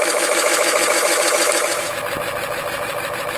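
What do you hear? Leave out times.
Peake No 6 'Hypnocycle' model steam engine running fast with a rapid, even mechanical clatter.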